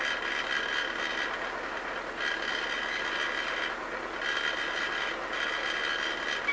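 MTZ-80 tractor's four-cylinder diesel engine idling steadily, with a high whine that comes and goes every second or two.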